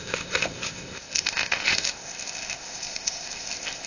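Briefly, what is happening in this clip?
Poppet valve being lapped into its seat in a motorcycle cylinder head with grinding paste: irregular gritty scraping strokes in bursts.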